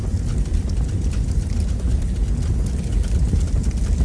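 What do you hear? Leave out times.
Fire burning in a fireplace: a steady low rumble.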